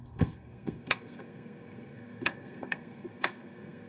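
Cauliflower florets tossed in a stainless steel bowl, clacking against the metal twice about half a second apart. About half a second in this gives way to a few sharp, spaced knocks of a knife cutting potatoes on a wooden cutting board.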